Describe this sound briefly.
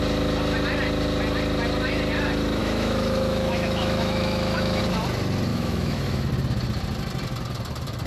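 Three-phase generator engine running steadily.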